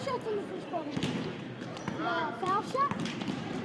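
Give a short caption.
A basketball bouncing on a gym floor during a children's game, with shouting voices in the hall at intervals.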